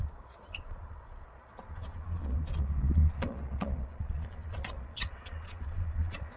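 Irregular clicks and knocks of a tractor's air cleaner housing being twisted and pulled by hand as it is worked loose, over a low rumble.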